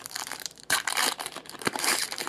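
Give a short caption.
Foil wrappers of Topps Chrome Jumbo baseball card packs crinkling in irregular bursts as the packs are handled and opened.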